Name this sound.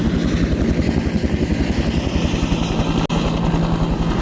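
helicopter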